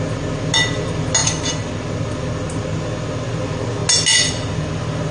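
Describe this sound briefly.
Cutlery clinking and scraping on a ceramic plate a few separate times.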